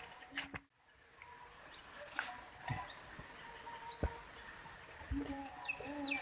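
Insects, crickets or similar, trilling in one continuous high-pitched drone from the pond-side vegetation, briefly cut out about half a second in. There are a few faint knocks and chirps under it.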